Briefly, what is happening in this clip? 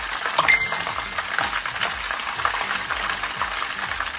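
Hot oil bubbling and crackling as chicken wings deep-fry.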